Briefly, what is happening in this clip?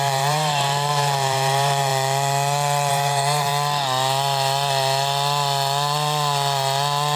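Petrol chainsaw running at high revs without a break while rip-cutting a log lengthwise along the grain. The engine pitch wavers slightly as the load changes.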